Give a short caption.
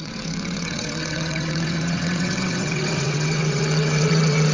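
A small red post van's engine running as it drives.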